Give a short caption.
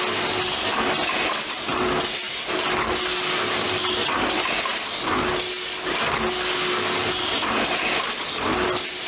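Big-bag packing machine and high-level palletizer line running.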